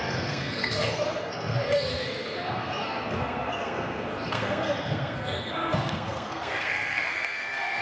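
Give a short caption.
Basketball game sounds in a large gym: a ball bouncing on the hardwood floor amid indistinct players' and spectators' voices, all with hall echo.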